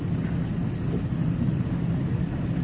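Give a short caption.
Boat engine running steadily, a constant low hum.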